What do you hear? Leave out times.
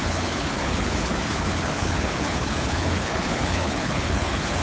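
Steady rush of water streaming over the surface of an artificial surf wave ride, an even hiss with a low rumble underneath.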